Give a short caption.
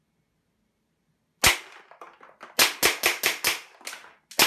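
KSC CZ75 gas blowback airsoft pistol firing, each shot a sharp crack with the slide cycling.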